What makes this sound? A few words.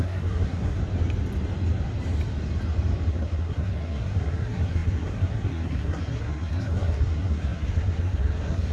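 freight train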